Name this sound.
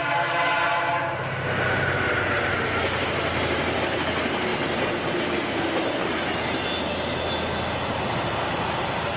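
train horn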